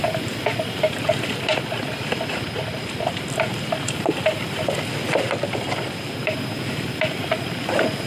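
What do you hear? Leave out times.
Water buffalo grazing.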